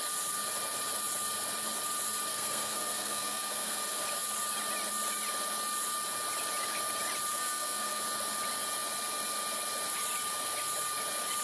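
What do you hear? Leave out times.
CNC router spindle running with a steady high whine while its cutter engraves and cuts MDF, with a rasping noise of the bit in the board.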